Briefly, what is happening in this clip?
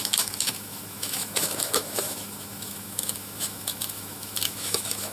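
Small craft scissors snipping and cutting through thin white card, with the card rustling as it is handled and turned, and a quick run of snips late on.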